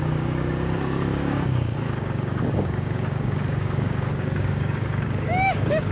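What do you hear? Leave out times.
A motorbike engine running steadily as the bike rides along, with wind noise on the microphone.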